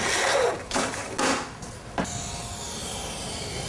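Mat board and paper being handled on a worktable: sharp slaps as the boards are set down, one at the start, the loudest about one and a half seconds in, and a smaller one just after two seconds. A soft, steady rubbing hiss follows.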